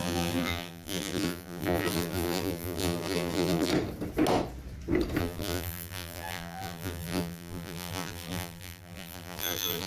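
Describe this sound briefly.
Steel lathe tooling being handled: a tool-holder block set onto the tool post and clamped, giving scattered metallic clicks and knocks.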